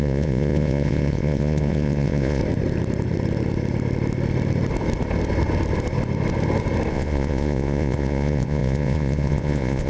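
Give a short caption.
2015 Indian Chief Vintage's Thunder Stroke 111 V-twin running steadily while being ridden at road speed, heard from the rider's seat. Its note shifts a little a couple of times as the throttle changes.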